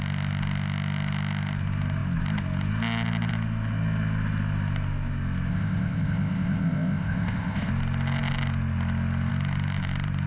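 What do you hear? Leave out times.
KTM 1290 Super Duke R's V-twin engine running steadily at road speed, with wind rushing over the microphone.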